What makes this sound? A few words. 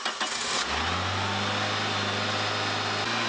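car engine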